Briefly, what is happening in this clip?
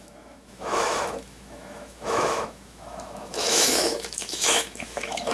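Close-miked wet chewing and biting of soft skewered Korean fish cakes (eomuk) soaked in broth, a rapid run of small squishy clicks.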